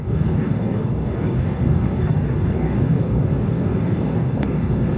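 Steady in-flight cabin noise of a Cessna Citation CJ3 jet: its two rear-mounted Williams FJ44 turbofans and the rush of air over the fuselage, heard from inside the cabin. There is a short high beep right at the start and a faint click about four and a half seconds in.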